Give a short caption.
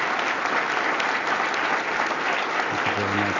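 Large audience applauding steadily in a standing ovation.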